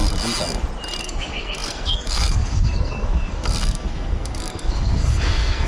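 A large 8000-size fishing reel clicking in short runs of quick ticks as a wels catfish is played on a bent rod.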